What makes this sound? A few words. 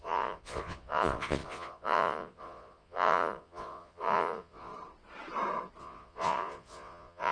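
breathing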